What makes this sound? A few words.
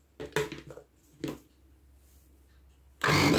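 blender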